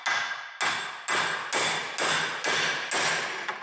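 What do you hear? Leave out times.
Hammer blows on a long steel drift against a tractor steering box held in a vice, knocking out its worn, disintegrated bearings.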